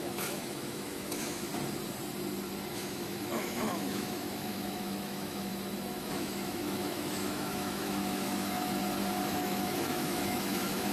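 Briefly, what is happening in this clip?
Steel wire reinforced PE pipe production line running: a steady machine hum with several held tones over a hiss, and a few sharp knocks here and there.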